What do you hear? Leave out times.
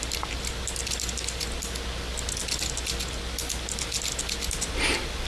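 Computer keyboard typing.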